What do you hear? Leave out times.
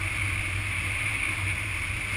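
Motorcycle riding at road speed: a steady low engine hum under rushing wind noise.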